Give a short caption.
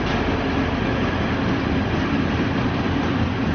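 Freight train of bogie hopper wagons rolling past at speed: a steady rumble and clatter of steel wheels on the rails.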